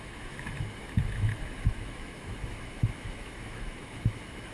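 Steady rush of river water with dull low thumps roughly once a second.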